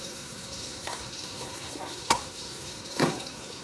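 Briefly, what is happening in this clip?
Hot oil sizzling on freshly fried chilies, shallots and tomatoes just tipped into a stone mortar.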